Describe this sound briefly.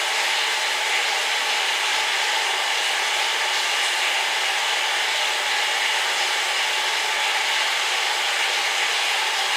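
Steady, even hiss like rushing air, strongest in the upper middle range, holding at one level without breaks.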